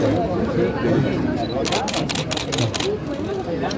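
A camera shutter firing a rapid burst of about eight clicks over about a second, starting about two seconds in, over the chatter of a crowd.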